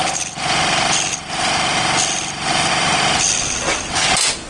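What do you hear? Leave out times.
Small metal lathe running and facing a brass round-stock blank.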